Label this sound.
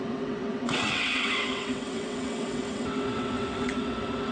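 welding arc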